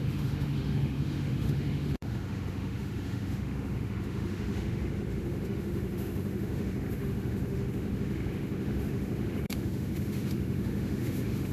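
A steady low engine-like drone, cutting out for an instant about two seconds in, with a few faint clicks near the end.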